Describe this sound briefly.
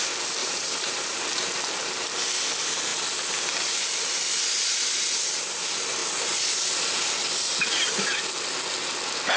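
Pork roast searing in very hot oil in a cast-iron skillet.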